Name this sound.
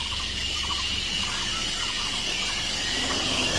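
insects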